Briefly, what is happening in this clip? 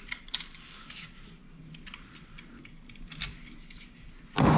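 Scattered knocks and clicks as an axe and hand tools are handled on a workbench.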